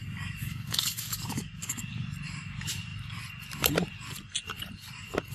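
Macaques feeding on mangoes: a short rising call about three and a half seconds in, a fainter one earlier, and scattered small clicks of handling and biting the fruit, over a steady low rumble.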